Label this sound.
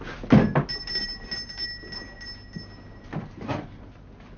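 door bell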